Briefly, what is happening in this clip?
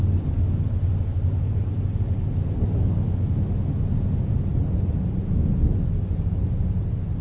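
Low, steady rumble of a boat's engine under way on open water.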